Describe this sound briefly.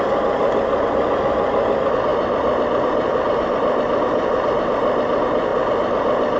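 Diesel truck engine sound from an RC dump truck, running steadily.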